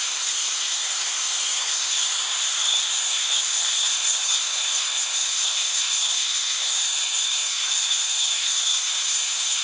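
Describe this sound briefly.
Esky coaxial electric RC model helicopter hovering and flying, its electric motors and rotors giving a steady high-pitched whine over a rotor whoosh. The pitch wavers slightly now and then as the pilot adjusts the throttle.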